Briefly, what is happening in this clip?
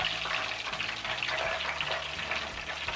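Whole slit baby eggplants, fully fried, sizzling and crackling in hot mustard oil: a dense, even crackle over a steady low hum.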